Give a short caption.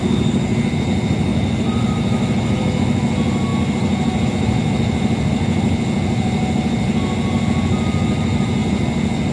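Steady low mechanical hum of trains idling at a station platform, engines and onboard machinery running without moving off.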